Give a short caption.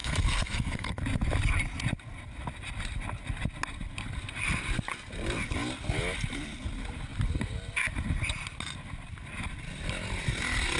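Enduro dirt bike engine running and revving up and down on a rough forest trail, recorded from the handlebars.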